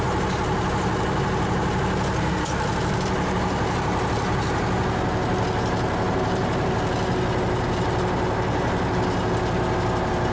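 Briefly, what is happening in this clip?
Tractor's diesel engine running steadily as it drives, heard from inside the cab.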